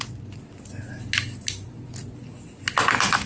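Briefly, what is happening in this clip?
Light plastic clicks and taps from a makeup powder compact being handled.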